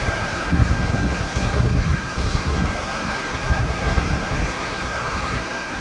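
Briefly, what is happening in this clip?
Jet engines of Japan Airlines Airbus A350 airliners running on the runway: a continuous rumble with a thin steady high whine over it. Strong gusty wind buffets the microphone in uneven low surges.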